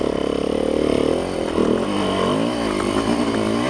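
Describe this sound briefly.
Yamaha YZ dirt bike engine running under way on a trail.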